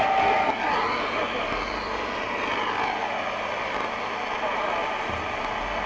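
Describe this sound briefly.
CB radio receiver on the 11-metre band giving steady static hiss, with faint garbled distant voices and whistling heterodyne tones.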